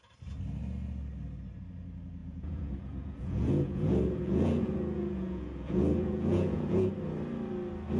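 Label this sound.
truck engine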